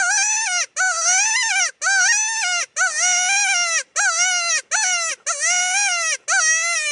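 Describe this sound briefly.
A predator call sounding a high, wavering distress cry to lure coyotes.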